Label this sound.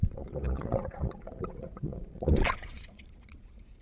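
water splashing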